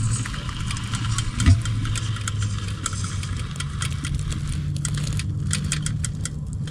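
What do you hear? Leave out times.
Radio-controlled rock crawler's electric motor and VFD Twin transmission whining at crawling speed, the pitch stepping up and down as the throttle changes. Clicks and rattles of the metal chassis and tyres on rock.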